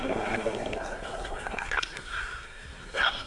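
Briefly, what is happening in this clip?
Splash of a person jumping into a swimming pool, heard with the microphone under water: muffled bubbling and rushing water. Water sloshes around the microphone as it bobs at the surface.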